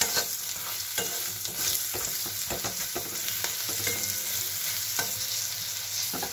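Aubergine slices frying in mustard oil in a metal kadai, sizzling steadily, with a metal spatula scraping and clicking against the pan now and then as the pieces are turned.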